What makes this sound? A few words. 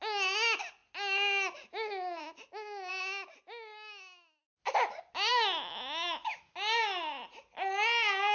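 baby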